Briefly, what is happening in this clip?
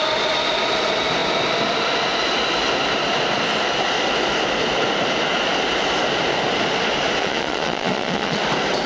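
N train of R160B subway cars with Siemens propulsion, coupled to R160A-2 cars, accelerating out of the station past the platform.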